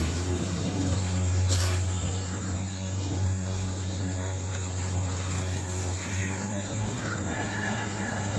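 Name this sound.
rooster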